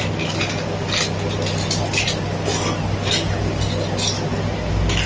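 Loose plastic Lego bricks clicking and rattling lightly as they are picked through and handled on a tabletop, in irregular small clicks, over a steady low hum.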